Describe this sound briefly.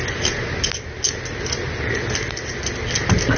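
Crinkling of a small clear plastic zip bag being opened and handled, with light clicks as the metal soldering-iron tips inside knock together and are tipped out into a hand.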